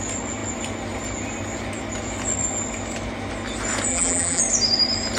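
LGB garden-scale model diesel locomotive hauling freight wagons on outdoor track: a steady low hum with even rolling noise. A bird chirps in a few high, stepping-down notes past the middle.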